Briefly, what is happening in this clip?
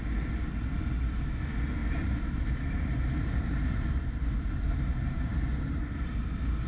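Suzuki Bandit 600 motorcycle's inline-four engine running steadily at road speed, with wind rush on the bike-mounted camera's microphone.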